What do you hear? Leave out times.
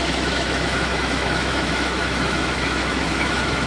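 A mustard-threshing machine and the engine that drives it, running steadily under load with a constant hum and clatter and no change in pace.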